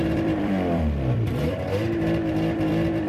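Ski-Doo MXZ 583 two-stroke snowmobile engine running just after a cold start, its revs sagging sharply about half a second in, nearly stalling, then picking back up and holding. It will not settle into an idle on its own and has to be kept primed.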